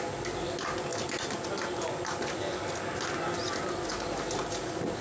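Hands squishing and stretching white glue slime mixed with gold beads: irregular sticky clicks and pops, about a dozen, with a sharper one about four and a half seconds in.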